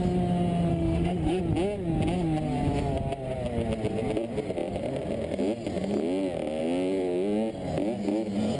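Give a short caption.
Dirt bike engine heard from a helmet-mounted camera, revving up and down hard through the gears.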